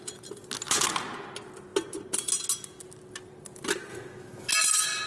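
Scattered light metallic clicks and clinks of hand tools and small parts while motorcycle battery terminal cables are fitted, with a short rustling noise at the start and again near the end.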